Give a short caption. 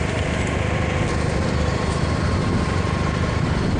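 Suzuki Burgman scooter's engine idling steadily while stopped.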